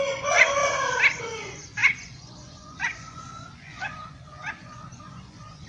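Young francolin (teetar chick) calling: a loud run of overlapping pitched calls with rising sweeps for about the first two seconds, then short single calls about once a second. A sharp click near the end.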